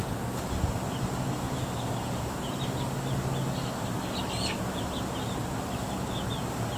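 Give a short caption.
Chickens nearby making many short, scattered high chirps, over a steady low hum.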